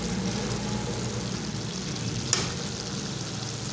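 Chicken mince and peas sizzling as they are fried off (bhuna) in a steel pan while being stirred with a metal spatula, with a sharp click of the spatula against the pan about two and a half seconds in.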